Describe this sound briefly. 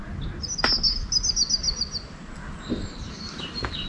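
Birdsong.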